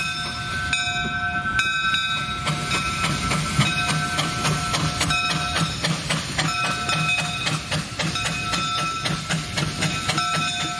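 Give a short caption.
Two-foot-gauge steam train, Sandy River & Rangeley Lakes No. 6 and its wooden coaches, rolling slowly past. Wheels click in a steady patter over the rail joints under a low rumble, and a high squeal comes and goes throughout.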